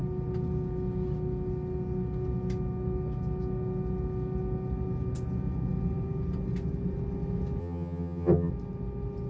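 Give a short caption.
Steady cabin drone inside an Airbus A320 on the ground after landing: low rumble with several steady engine and air-system tones.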